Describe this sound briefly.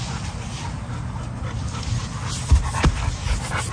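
American bully dog panting steadily.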